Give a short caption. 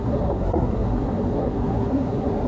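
Steady rumble of city road traffic heard from a moving bicycle.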